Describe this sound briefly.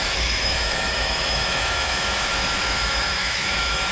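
Electric pet hair clippers running steadily with a high whine as they trim a cat's fur around the head and ears.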